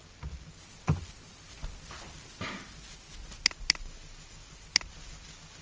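Computer keyboard and mouse in use: a single key knock about half a second in, then three short sharp mouse clicks in the second half, two close together and one a second later.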